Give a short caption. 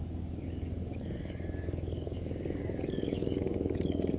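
Water sloshing and lapping around a float tube as the angler kicks his swim fins, muffled and low.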